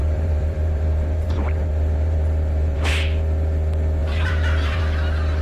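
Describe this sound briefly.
Truck engine droning steadily as heard inside the cab while driving, a loud low hum. A few brief swishes come through it.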